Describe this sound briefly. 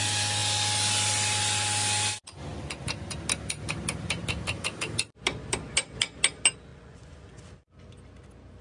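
Hammer blows on steel during backhoe front-axle pin and bush work, in several quick runs of evenly spaced strikes. A loud steady machine noise comes first, before the hammering starts.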